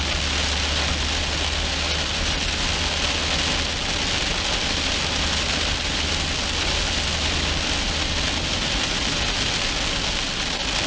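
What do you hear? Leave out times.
Heavy rain pattering on a moving car's windshield and roof, heard from inside the cabin as a steady hiss.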